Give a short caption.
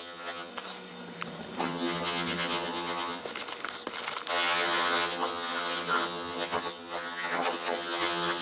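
Rubbing, creaking and small clicks from a leather baseball glove being handled, its laces worked and pushed with a wooden stick.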